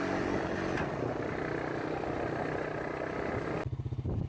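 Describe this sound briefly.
Quad bike engine running under way, its pitch rising and falling with the throttle.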